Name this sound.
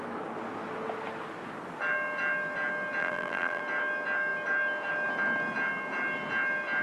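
crossing bell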